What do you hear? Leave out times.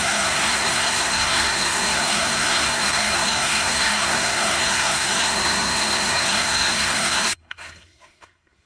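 Electric orbital sander running steadily with a loud, even buzz as it shakes a plastic bucket of hot cleaning solution and greasy small parts, working as a home-made ultrasonic-style parts washer.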